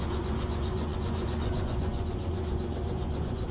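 Small two-blade helicopter running on the pad with its rotor turning: a steady drone with a fast, even blade chop.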